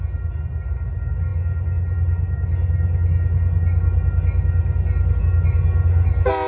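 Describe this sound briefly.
Union Pacific diesel locomotive approaching.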